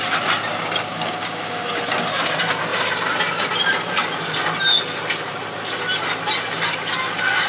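Caterpillar hydraulic crawler excavator's diesel engine running with a steady hum while the machine works, with many short high squeaks and clicks scattered over it.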